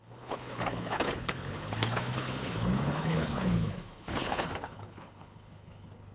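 Four-wheel-drive engine revving, its pitch rising and falling, with knocks and clatter over rough ground. About four seconds in, the revving stops, there is a brief loud crunch, and the engine then idles steadily.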